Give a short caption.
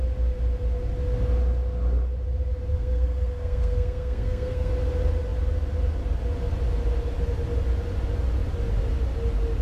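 Siemens ES64F4 (class 189) electric locomotive running, heard from its cab.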